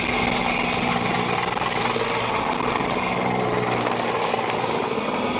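Steady road and engine noise inside a car driving at highway speed.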